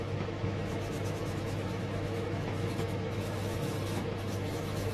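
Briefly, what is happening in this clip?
Fingertips rubbing soft pastel powder into paper over a plastic stencil: a faint, steady scratchy rustle of many quick small strokes, over a low steady hum.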